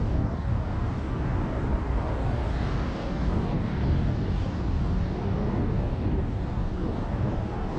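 Road traffic on a wet street: cars and city buses passing, tyres hissing on the wet asphalt, one car passing close about three and a half seconds in, with wind noise on the microphone.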